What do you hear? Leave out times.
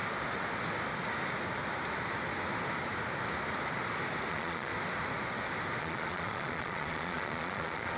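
Fast, muddy river rushing over rapids and boulders: a steady, unbroken rush of white water.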